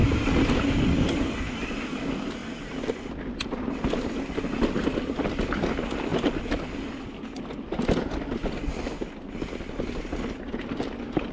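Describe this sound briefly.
Mountain bike rolling fast down a dirt and rocky singletrack: steady tyre and wind noise with frequent sharp knocks and rattles as the bike hits rocks and bumps.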